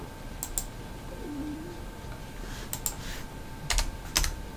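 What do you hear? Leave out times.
Computer keyboard and mouse clicks: about a dozen short, irregularly spaced taps as the ladder-logic editor is worked.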